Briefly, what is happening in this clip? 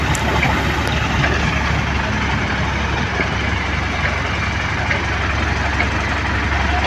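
Diesel engines of two truck-mounted hydraulic cranes running steadily while they lower a steel railway girder.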